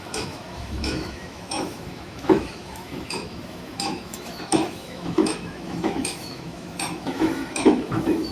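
Brush dabbing liquid waterproofing coating onto fiberglass mesh against concrete, with soft, irregular taps and slaps about one or two a second.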